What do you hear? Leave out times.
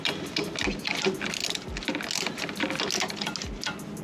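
Socket ratchet clicking and hand tools clinking on metal as the nuts on a throttle body are worked: many small sharp clicks at an uneven pace.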